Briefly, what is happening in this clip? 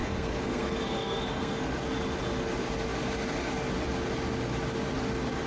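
A fan running steadily: an even whirring with a constant mid-pitched hum.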